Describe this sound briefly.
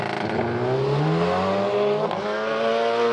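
Car engines pulling away hard. One engine note climbs as it revs up, drops at a gear change and climbs again.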